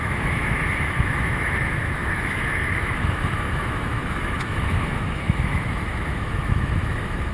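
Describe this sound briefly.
Wind rushing over the microphone of a camera mounted on a moving bicycle, a steady hiss over a low rumble.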